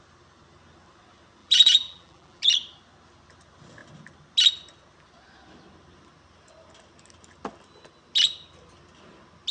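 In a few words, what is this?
budgerigar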